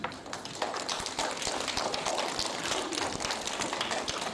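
Audience applauding, a dense patter of clapping that swells about a second in and carries on.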